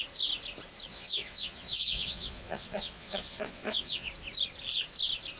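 Many small birds chirping in a continuous stream of quick, high chirps. About two and a half seconds in there is a short run of five lower clucking calls.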